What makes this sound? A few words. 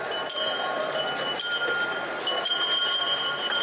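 bell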